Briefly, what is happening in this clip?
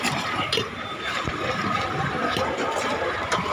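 Street background noise with a few sharp clicks.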